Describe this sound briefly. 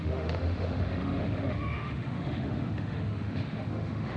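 Steady wind rumble on a camcorder microphone, with faint, indistinct voices in the distance.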